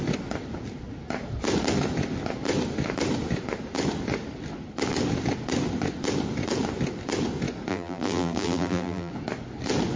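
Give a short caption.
Fireworks display going off.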